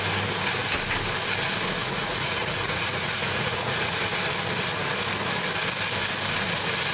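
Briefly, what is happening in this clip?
A veal chop sizzling on the red-hot heating coils of a Severin PG 8545 Steakboard electric grill, with fat dripping onto the coils and flaring up. This runs over the steady hum of a kitchen extractor-hood fan.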